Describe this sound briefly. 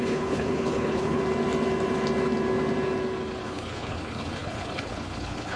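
Volvo BL70B backhoe loader working its digging arm, its engine running steadily with a loud steady whine.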